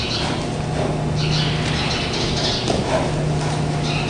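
Small birds chirping in short bursts, a few times, over a steady low hum.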